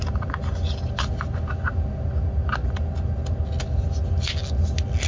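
Small clicks and brief rubbing of hands handling a battery-powered soldering iron's plastic handle as the 18650 battery is put back in, over a steady low hum. One sharper click comes about four and a half seconds in.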